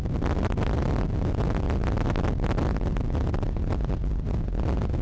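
Strong storm wind buffeting the microphone in a loud, steady rumble, over the noise of heavy surf breaking on the beach.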